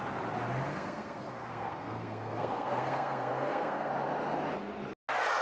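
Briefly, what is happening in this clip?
Toyota GR Yaris's turbocharged three-cylinder engine driven hard through corners, its pitch rising and falling with gear changes and lifts.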